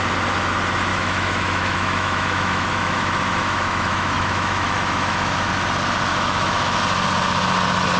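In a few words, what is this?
engine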